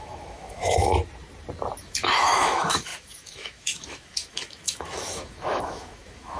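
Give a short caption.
Close-miked chewing of thukpa noodle soup, in irregular bursts. Small clicks of a spoon against a stainless steel bowl come in between.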